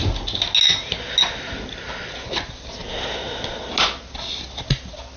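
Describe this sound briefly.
Light clinks and clicks of metal nail-stamping tools being handled on a table, with a scattering of sharp clicks.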